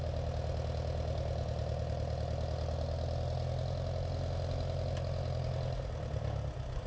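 Old tractor's gasoline engine idling steadily, freshly started after its DC generator rebuild.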